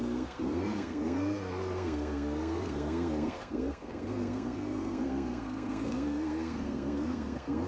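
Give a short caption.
Beta 200RR two-stroke enduro motorcycle engine revving up and down in quick, repeated throttle bursts while crawling through a tight, rutted trail.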